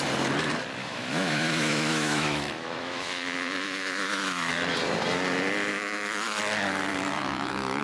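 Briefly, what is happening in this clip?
Motocross bike engines revving hard as riders race past, the pitch climbing and dropping again and again with each throttle change.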